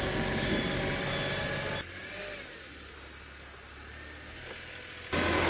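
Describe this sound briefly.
Hitachi ZW40 compact wheel loader's diesel engine running as it pushes snow.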